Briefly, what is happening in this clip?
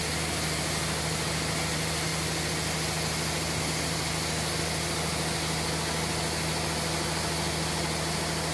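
Large band sawmill cutting lengthwise through a trembesi (rain tree) log: a steady, dense sawing noise from the blade in the wood over the low hum of the saw's motor.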